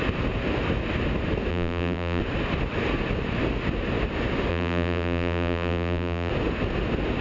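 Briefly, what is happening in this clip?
Ferrari 348 GTS cruising steadily, heard through a camera mounted low on the outside of the body beside a wheel: a loud, even rush of wind and tyre noise with the V8 engine running beneath it.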